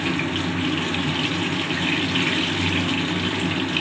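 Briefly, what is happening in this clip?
Battered chicken pieces deep-frying in hot sunflower oil in a steel wok.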